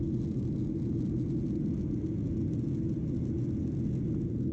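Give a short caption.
Steady low rumble of jet engines and rushing air, heard from inside the cabin of a jet airliner in flight.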